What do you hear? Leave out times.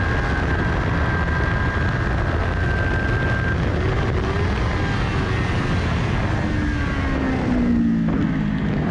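Kawasaki Ninja 400's parallel-twin engine running at high revs under heavy wind rush at racing speed.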